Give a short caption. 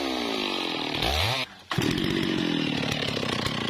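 Stihl MS660 two-stroke chainsaw revved up and held at high speed several times, falling back toward idle in between, while cutting into teak trunks.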